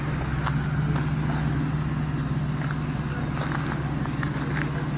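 Vehicle engine droning steadily while driving slowly along a gravel road, with a few faint ticks from the gravel under the tyres.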